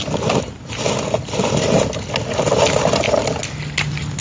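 Radio-controlled rock crawler's electric motor and gears whirring as it tows a ride-on trailer, its knobby tires and the trailer's wheels scraping and crackling over concrete and grit.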